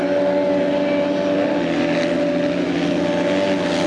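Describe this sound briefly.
Off-road racing motorcycles' engines revving hard, with the pitch climbing and falling through the gears.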